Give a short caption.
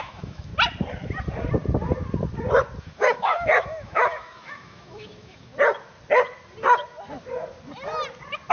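A group of dogs barking and yipping in short, sharp calls, one after another at an irregular pace, some higher and thinner than others.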